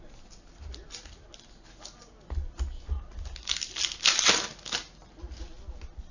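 Trading cards and foil card-pack wrappers being handled: crinkling, tearing and cards sliding against one another in a string of short rustles, loudest about three and a half to four and a half seconds in.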